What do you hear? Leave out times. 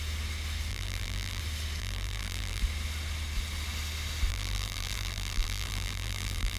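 Small motorboat under way on calm water: a steady low rumble with wind hiss on the microphone.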